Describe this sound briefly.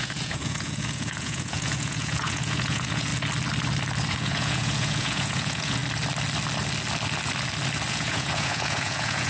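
Hot oil sizzling in a steel wok as sliced aromatics fry and are stirred, with scattered clicks of stirring.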